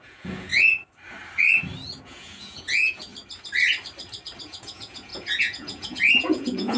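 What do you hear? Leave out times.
Aviary birds calling.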